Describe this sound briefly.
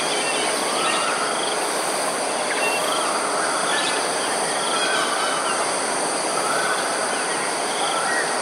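Outdoor ambience of birdsong over a steady high insect hum.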